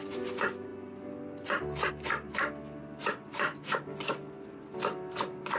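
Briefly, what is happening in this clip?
Chef's knife chopping an onion on a wooden cutting board, each cut ending in a sharp knock of the blade on the wood. A few separate cuts come first.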